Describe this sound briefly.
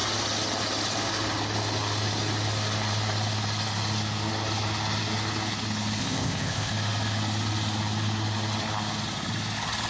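Military transport helicopter descending and landing.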